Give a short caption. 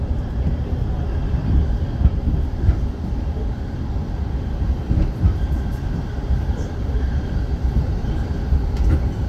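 JR Chuo Line Rapid train running between stations, heard from inside the car: a steady low rumble of wheels on the rails with faint scattered clicks.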